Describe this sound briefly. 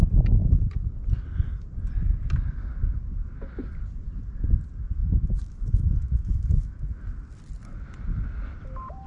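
Small clicks and rustles of fishing line and tackle being handled in a metal boat.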